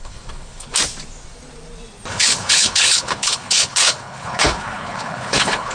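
Cordless drill driver running in short bursts as screws are backed out of the truck's dash trim, among sharp clicks and knocks of plastic trim panels.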